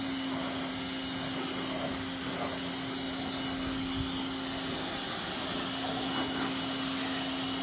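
Pressure washer running and spraying a water jet onto an engine: a steady hiss with a constant motor hum underneath, the hum dropping out for a moment a little past the middle.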